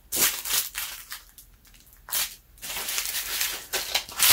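Small plastic bags of diamond-painting drills crinkling in short bursts as they are shuffled around by hand, with a brief quiet pause just before the middle.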